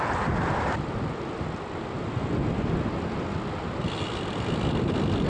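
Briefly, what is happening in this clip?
Wind rushing over the microphone and road noise from a bicycle riding along wet asphalt.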